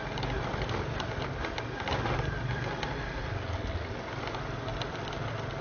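Motorbike engine running steadily while riding, with a constant low rumble and road noise.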